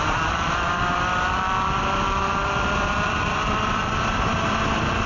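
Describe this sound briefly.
Racing kart's 125 cc two-stroke ROK engine at race pace, heard from on board.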